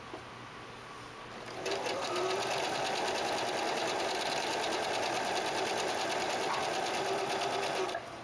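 Janome 3160 sewing machine sewing a blind hem stitch, its needle running in a quick, even stitching rhythm. It starts up about one and a half seconds in and stops suddenly near the end.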